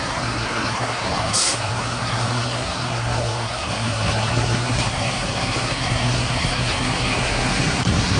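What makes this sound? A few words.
diesel engine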